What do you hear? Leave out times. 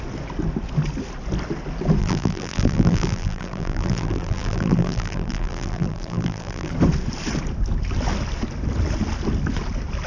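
Kayak moving through a choppy sea: waves slapping and splashing against the hull in irregular surges, with wind rumbling on the microphone.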